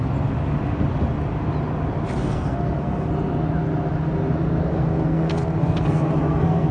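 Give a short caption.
A steady, low engine hum with a few held tones, with a few faint rustles and taps over it.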